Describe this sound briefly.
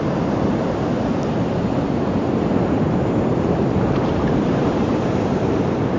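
Steady rush of ocean surf along a sandy beach, mixed with wind on the microphone.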